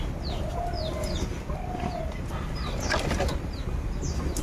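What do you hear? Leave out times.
Birds calling in the background: a quick run of short descending chirps, and a few short lower calls.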